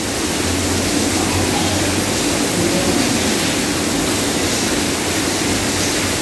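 Steady, even hiss of background noise with a faint low hum underneath.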